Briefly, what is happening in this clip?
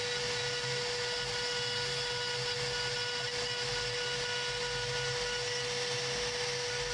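CNC router spindle running at a constant speed with a steady whine while its small bit engraves a design into 3 mm cardboard.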